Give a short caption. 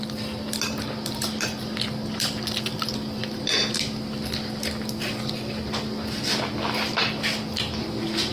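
A metal fork clinking and scraping on a plate, with scattered chewing and biting sounds as someone eats rice and shellfish, over a steady low hum.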